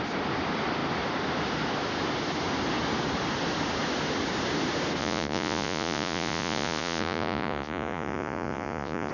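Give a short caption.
Steady rush of a river in flood: fast, muddy high water pouring past bridge piers and churning against a pile of debris.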